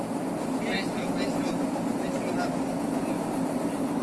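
Steady low drone of a ship's machinery on deck, with a fast even pulsing underneath and faint distant voices.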